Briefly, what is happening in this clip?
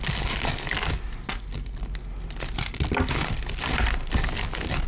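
Hands crushing and crumbling dyed gym chalk, with irregular dry crunches and crackles and soft powdery rubbing.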